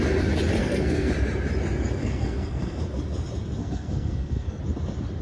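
Freight train's covered hopper cars rolling past, a low rumble of steel wheels on the rails that fades away steadily as the end of the train moves off.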